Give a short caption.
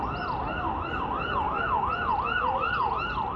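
Vehicle siren in a fast yelp.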